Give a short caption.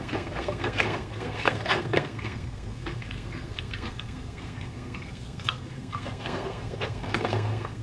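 Close-up chewing of crispy fried popcorn chicken.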